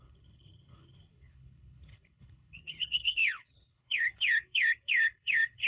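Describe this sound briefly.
A caged sirtu (common iora) singing its 'nyiull' call, sliding downward in pitch and given again and again, mixed with two quick runs of about eight clipped, evenly spaced notes. This is the challenging call it uses toward a rival. Two short clicks can be heard, and a faint low hum runs underneath.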